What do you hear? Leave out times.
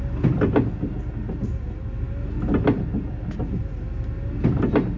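Bus interior: a steady low engine and road rumble.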